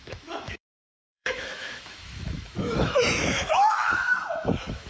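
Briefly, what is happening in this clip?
Handling noise on a phone microphone.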